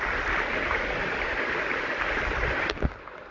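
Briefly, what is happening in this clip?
Steady rain falling on forest trees and wet ground, an even hiss.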